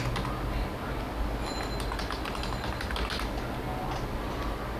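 Typing on a computer keyboard: a run of irregular key clicks that stops about three and a half seconds in.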